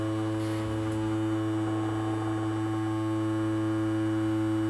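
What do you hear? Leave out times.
Ultrasonic cleaner running its cleaning cycle: a steady electrical buzzing hum.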